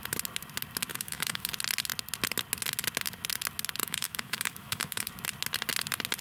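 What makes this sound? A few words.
crackling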